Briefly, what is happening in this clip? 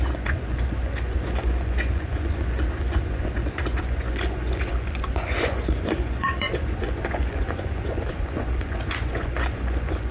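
Close-miked mouth sounds of eating spicy meatball soup.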